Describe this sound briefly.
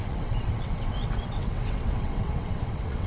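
Freight train's open box wagons rolling past: a steady rumble of steel wheels on the rails.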